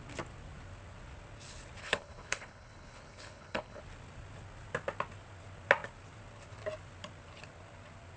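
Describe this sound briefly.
Paper and tools handled on a guillotine paper cutter.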